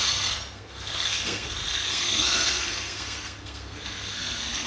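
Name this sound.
RC toy car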